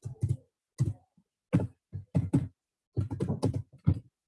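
Computer keyboard typing: a string of short, uneven key clicks in small clusters, with brief silent gaps between them.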